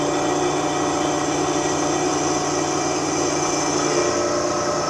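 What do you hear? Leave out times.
Vertical milling machine running steadily, its cutter taking a pass across the face of a rough cast iron angle plate casting.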